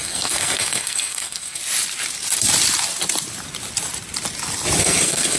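Dry leaf litter and twigs rustling and crackling with irregular small clicks, and one sharp snap about two seconds in.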